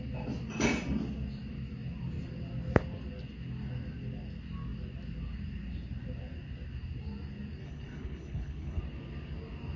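Small handling sounds as bench power-supply clip leads are fitted to a phone's battery contacts: a brief rustle about half a second in and one sharp click about two and a half seconds in, over a low steady hum.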